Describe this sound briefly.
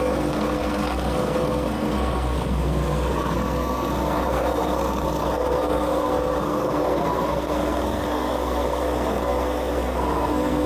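Small desktop CNC router milling a clear plastic sheet on a roughing pass.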